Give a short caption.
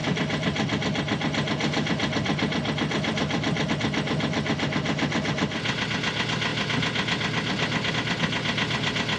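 Freshly rebuilt Yanmar small marine diesel running steadily with a fast, even clatter.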